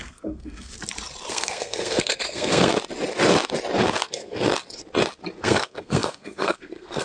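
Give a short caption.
Mouth crunching and chewing shaved ice coated in matcha powder: a dense, continuous run of sharp crunches, picked up close by a lapel microphone.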